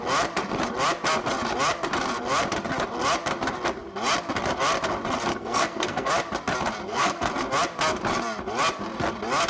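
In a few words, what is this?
car engine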